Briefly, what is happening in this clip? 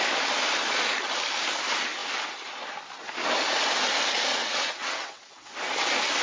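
Snowboard edge scraping and hissing over snow as the rider carves turns.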